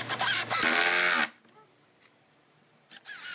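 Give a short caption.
Electric power tools running in a string of short bursts, the motor whine rising and falling as they spin up and wind down. The bursts are cut off abruptly by brief silent gaps.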